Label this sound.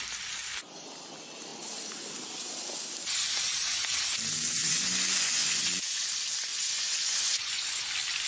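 frying food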